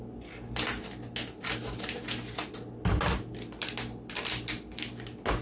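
Scissors snipping open a Bisquick biscuit-mix pouch and the plastic pouch crinkling as it is handled: an irregular run of crackles and clicks, the loudest about three seconds in.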